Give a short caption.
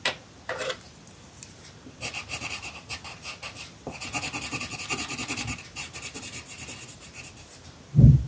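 Colouring on paper.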